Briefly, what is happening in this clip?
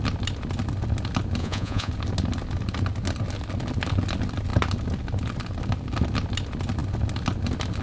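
Apple Pencil tip tapping and scratching on the iPad Pro's glass screen in short, irregular clicks during drawing strokes, over a faint steady low hum.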